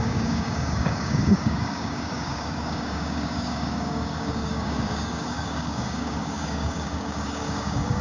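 Hyundai crawler excavator's diesel engine running steadily while it digs and lifts mud, with a slight swell near the end.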